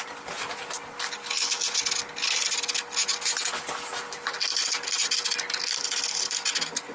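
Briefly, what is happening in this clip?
A sharp 10 mm V-gouge pushed by hand through wood, carving deep grooves to separate tufts of hair. It makes a series of short, irregular scraping cuts.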